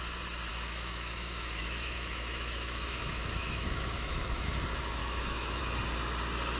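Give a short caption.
Massey Ferguson 385 tractor's diesel engine running steadily while it pulls a tine cultivator through tilled soil.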